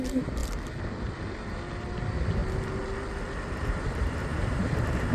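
Steady road and wind noise from a scooter riding along a paved road, a low rumble without a clear rhythm, with a couple of faint brief tones in the middle.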